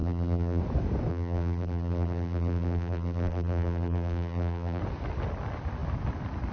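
Ocean surf breaking and washing up a sandy beach in a steady rush. Wind buffets the microphone and adds a low rumble.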